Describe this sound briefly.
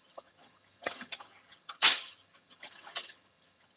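Tropical rainforest ambience: a steady high drone of insects throughout.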